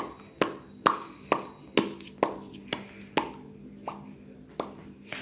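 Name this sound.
clicking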